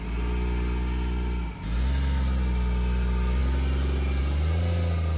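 Jeep Cherokee XJ's engine running at low, steady revs as it creeps forward under light throttle, dipping briefly about one and a half seconds in and picking up slightly near the end as the load comes on.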